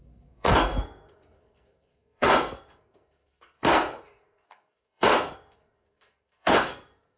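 Five handgun shots fired one at a time at a slow, even pace, about a second and a half apart. Each is a sharp crack with a short ringing tail from the indoor range.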